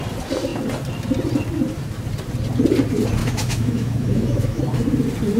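Racing pigeons cooing faintly, low-pitched calls coming and going over a steady low hum.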